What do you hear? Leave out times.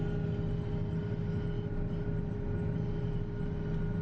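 Grimme Varitron 220 self-propelled potato harvester running, heard from inside its cab: a steady low engine drone with a constant whine on top as the elevator carries potatoes up into the hopper.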